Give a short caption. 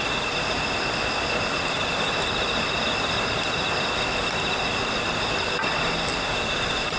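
Summer-night chorus of crickets and other insects: several steady high trills.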